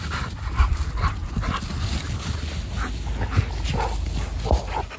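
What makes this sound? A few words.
dog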